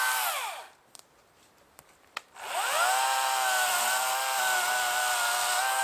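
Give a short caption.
Battery-powered chainsaw trimming branch stubs off a log. Its motor whine rises as the trigger is squeezed, holds steady through the cut, and drops away on release.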